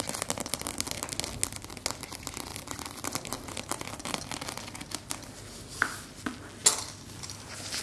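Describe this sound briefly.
Close-miked ASMR trigger sounds of an object being handled.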